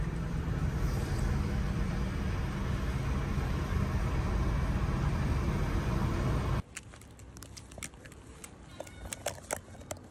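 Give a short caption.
Steady road and engine rumble heard inside a car cabin at highway speed.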